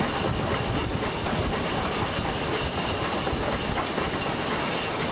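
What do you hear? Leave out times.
BR Standard Class 2 2-6-0 steam locomotive 78022, fitted with a Giesl ejector, heard from the footplate while running: a continuous din of exhaust, steam hiss and the clatter of wheels on rail joints.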